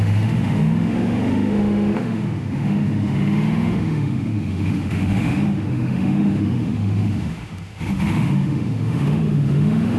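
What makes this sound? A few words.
car engine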